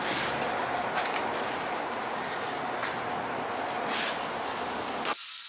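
Hands pressing and rubbing damp clay-bonded green sand (kitty-litter green sand) into a wooden casting flask, giving a gritty scraping and crunching with irregular small clicks. The gritty noise stops abruptly about five seconds in.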